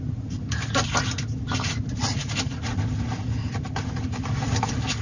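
Scattered soft rustles and light taps of hands and feet moving around a canvas on plastic sheeting, over a steady low hum.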